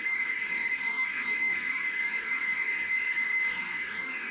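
Thermomix motor running steadily with a high whine, whipping mayonnaise as oil drips in slowly through the lid to build the emulsion.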